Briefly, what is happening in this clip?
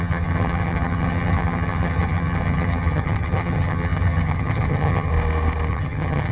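Quad bike (ATV) engine running steadily under way.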